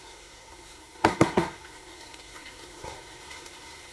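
A wooden spatula knocks sharply three or four times in quick succession against a non-stick karahi about a second in, with one lighter knock a little later, over the low steady bubbling of the simmering curry.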